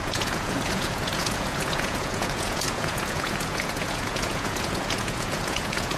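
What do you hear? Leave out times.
Steady rain falling, an even hiss dotted with the ticks of individual drops.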